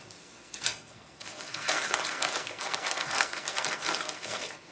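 Clear plastic bag full of food packets crinkling as it is handled and pressed down, with a single light knock about a second in and then about three seconds of continuous crackling rustle.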